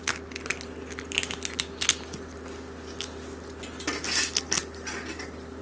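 Shells of giant river prawns being cracked and pulled apart by hand: a scatter of short clicks, snaps and crackles, busiest about two-thirds of the way through, over a low steady hum.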